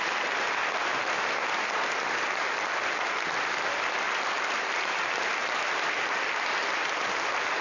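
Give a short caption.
Audience applauding steadily, a dense even clapping that holds at the same level throughout.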